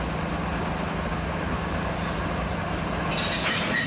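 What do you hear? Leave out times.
GE Evolution-series diesel locomotives (an ES44DC leading) running at low speed as they close up to couple onto a freight car.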